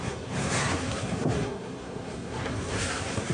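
Metal baking pan being slid out along a wire oven rack: scraping, with a sharp clank just after the start and another about a second in.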